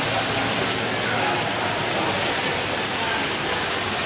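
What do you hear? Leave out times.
Tiered stone fountain splashing steadily into its pool.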